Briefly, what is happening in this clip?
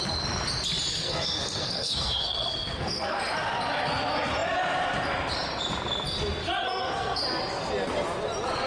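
Indoor basketball game on a hardwood gym court: the ball bouncing, sneakers squeaking in short high chirps, and players calling out, all echoing in the large hall.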